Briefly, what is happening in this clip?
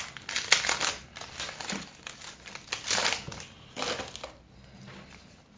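Foil wrapper of a Magic.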